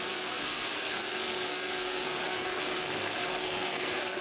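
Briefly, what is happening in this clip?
HDPE pipe extrusion line running: steady machinery noise with a constant hum.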